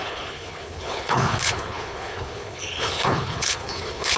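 Squash rally: racket striking the ball and the ball hitting the court walls. There are five sharp knocks, three of them loud, each ringing on briefly in the hall.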